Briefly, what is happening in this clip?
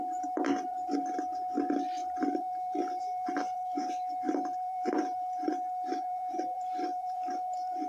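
Pieces of a baked clay (terracotta) saucer being chewed close to the microphone.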